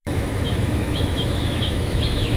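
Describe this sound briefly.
Outdoor ambience of small birds chirping over and over, short notes and quick downward-sliding calls, over a low rumble of wind and background noise with a thin steady high whine.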